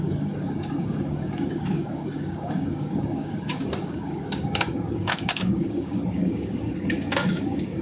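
Airliner cabin noise while taxiing after landing: a steady low hum from the Boeing 737-900ER's CFM56 engines at idle and the rolling airframe. Around the middle and again near the end come a scatter of short, sharp clicks inside the cabin.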